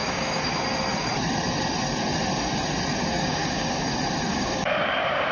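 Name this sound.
jet engine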